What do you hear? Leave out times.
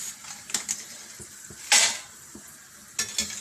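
Potato chips sizzling in hot oil in a steel kadai while a perforated metal skimmer stirs them and lifts them out, scraping and knocking against the pan. The crisp chips are ready to come out.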